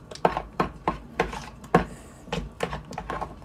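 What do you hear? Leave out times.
Metal spoon stirring a thick yogurt dip in a plastic bowl.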